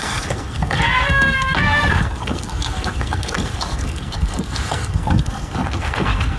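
Pig slurping milk poured from a jug straight into its mouth, with milk splashing onto the straw. High wavering calls come twice about half a second in and once more near the end.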